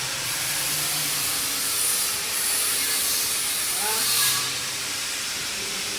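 Steady hissing factory room noise with faint voices in the background and a low hum that comes and goes.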